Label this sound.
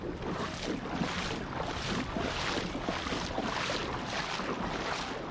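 water splashing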